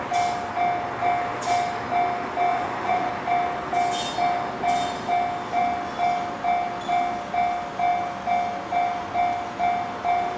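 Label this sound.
train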